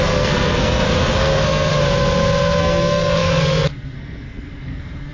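Motors and three-blade propellers of a GEPRC Mark5 5-inch FPV quadcopter running with a steady whine. It cuts off abruptly about three and a half seconds in, leaving a quieter hiss.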